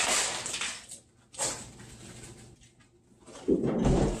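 Protective plastic film being peeled and torn off a stainless steel fridge door: a rustling, tearing hiss in the first second, then a shorter rip. About four seconds in comes a loud thump.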